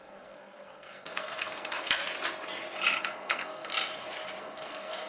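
Dry spaghetti strands clattering against the rim and sides of an aluminium pot as a bundle is dropped in, a quick run of sharp clicks and rattles with a few louder ones, starting about a second in.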